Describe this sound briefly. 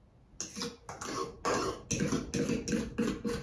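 A utensil scraping and knocking against a stainless steel mixing bowl as thick batter is worked out into a bread pan.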